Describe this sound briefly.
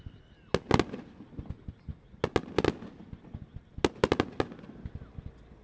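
Wide star mine fireworks barrage: many aerial shells bursting one after another, sharp bangs in quick clusters over a low rumble, with no let-up.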